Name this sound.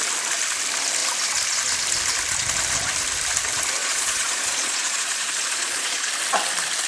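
creek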